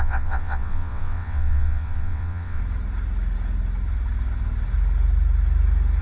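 Jet ski engine running under way, buried in heavy wind rumble on the microphone; the rumble grows louder about five seconds in.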